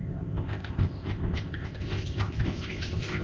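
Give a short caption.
Water poured from a clay jug splashing over bell peppers in a metal basin, with the peppers knocking and squeaking as hands rub them clean.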